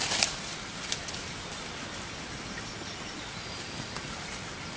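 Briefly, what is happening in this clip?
Wild boar piglets rustling and scuffling as they root around an old blanket on soil.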